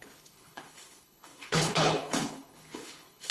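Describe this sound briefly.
A partly filled plastic water bottle being flipped and hitting a marble countertop: about four sharp thuds.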